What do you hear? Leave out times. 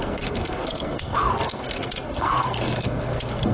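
Aluminium climbing carabiners and a belay device clinking and clicking against each other while a prusik cord and rope are handled.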